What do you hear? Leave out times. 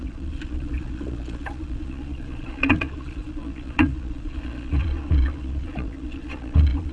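A boat's motor runs with a steady low hum. Scattered knocks and thumps sound over it.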